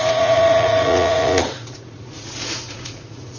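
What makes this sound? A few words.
airbrush compressor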